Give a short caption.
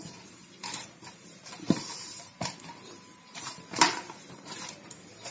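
Dough being kneaded by hand in a stainless steel bowl.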